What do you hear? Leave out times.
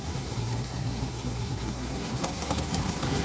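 Carbureted car engine idling just after starting, running with its failed ignition resistor bypassed by a jumper wire.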